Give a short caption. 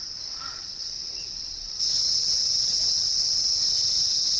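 Insects chirring in a steady high drone, with a few short bird calls scattered through.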